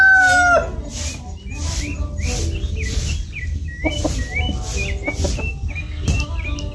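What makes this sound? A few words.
rooster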